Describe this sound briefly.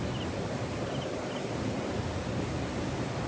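Waterfall rushing steadily, a constant full hiss of falling water over rock.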